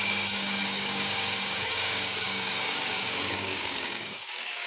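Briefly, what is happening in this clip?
Electric drill boring holes into the base of a cast heron sculpture, running in long stretches with a few brief stops and changes in pitch as the bit works in and out.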